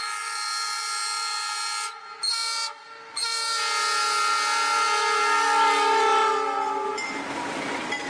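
Diesel locomotive's air horn sounding a chord: a long blast, a short one, then another long blast that grows louder and drops in pitch as the lead locomotive passes about six and a half seconds in. After that, the steady rumble of the passing locomotives and wheels on the rails.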